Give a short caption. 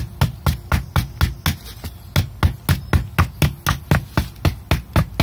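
A flat hand-held stone chopping at a wooden branch.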